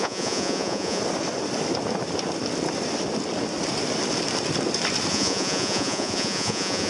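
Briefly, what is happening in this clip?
Strong wind blowing over the microphone, with the steady rush and splash of choppy sea water around a yacht under sail.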